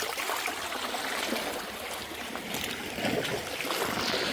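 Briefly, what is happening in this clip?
Small seawater waves lapping and trickling against shoreline rocks.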